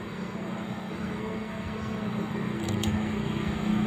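A steady low motor hum that slowly grows louder, with a faint click about three seconds in.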